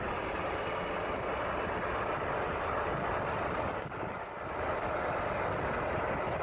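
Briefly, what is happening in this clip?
Road noise and engine hum of a moving car, heard from inside the cabin.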